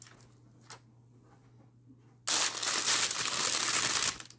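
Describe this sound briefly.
Baking parchment paper crinkling and rustling in several bursts.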